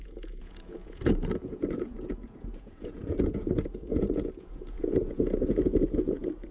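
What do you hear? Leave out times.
Underwater sound through a camera housing.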